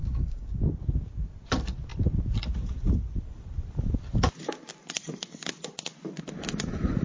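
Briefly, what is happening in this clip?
Firewood logs knocking and clunking as they are pulled off a sled and tossed onto a woodpile, with wind buffeting the microphone.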